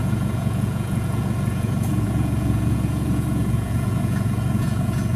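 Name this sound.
truck engine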